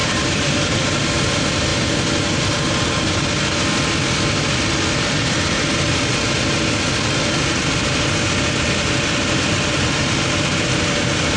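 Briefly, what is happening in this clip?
Cobbler's shoe finishing machine running steadily, its sanding belt smoothing the rough-cut edge of a rubber lug sole and midsole pressed against it.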